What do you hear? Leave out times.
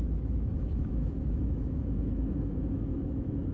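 Airbus A321 cabin noise on landing: a steady rumble of airflow and engines.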